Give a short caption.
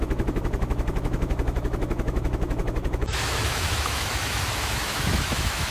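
Heavy rain and wind noise, a steady hiss that changes abruptly in level and tone several times.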